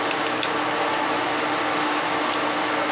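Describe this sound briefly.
Light taps and ticks of a felt-tip marker and fingers on a paper notepad, about ten scattered through, over a steady low hum.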